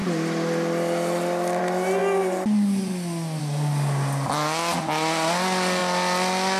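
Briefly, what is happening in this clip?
Rally cars driven flat out one after another, each engine revving hard and climbing through the gears, with the pitch dropping sharply at every upshift.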